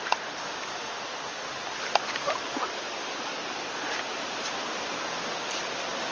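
Footsteps crunching and scuffing on a steep dirt-and-rock trail, with a few sharp irregular clicks, over a steady rushing hiss.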